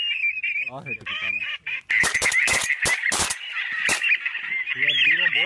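A flock of waterfowl calling overhead: a dense, continuous chatter of high calls, with deeper wavering honks about a second in and again near the end. Several sharp cracks come between about two and four seconds in.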